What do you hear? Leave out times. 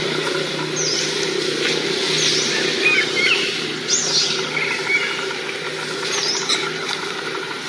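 Outdoor forest ambience with a bird calling.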